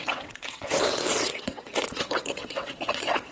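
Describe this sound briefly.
Close-miked mukbang eating: slurping spicy Korean stew noodles and sipping broth, with wet chewing and small mouth clicks between.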